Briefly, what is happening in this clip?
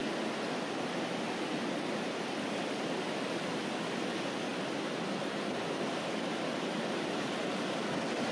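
A fast-flowing river running high with snowmelt.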